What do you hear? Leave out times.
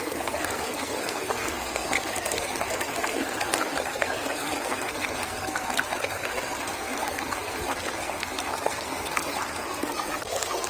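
Running water trickling and splashing.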